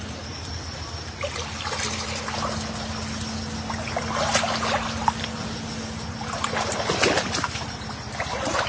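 Shallow stream water splashing and sloshing in irregular bursts as a person wades through it in rubber boots, with a steady low hum underneath.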